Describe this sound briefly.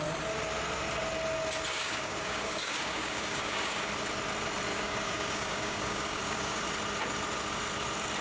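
Flatbed tow truck's engine and hydraulic winch running steadily as a van is pulled up the tilted bed, with a faint whine that wavers slightly in pitch.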